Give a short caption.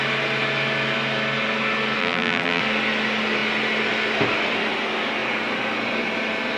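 Xiaomi Mi Robot Vacuum running in spot-cleaning mode: a steady whir of its suction fan and brushes.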